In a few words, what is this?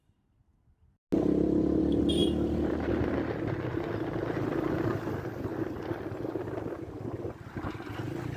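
vehicle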